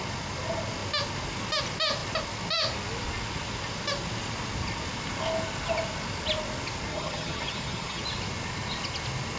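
Pomeranian puppy yapping: a quick run of five short, high-pitched yaps less than one and a half seconds in, then a few fainter yips scattered later.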